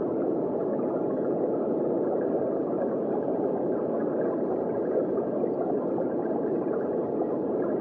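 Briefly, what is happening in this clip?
Steady underwater water ambience.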